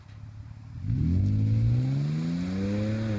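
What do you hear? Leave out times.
BMW 525i straight-six with a custom exhaust idling.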